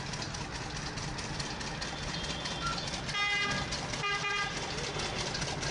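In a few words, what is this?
vehicle horn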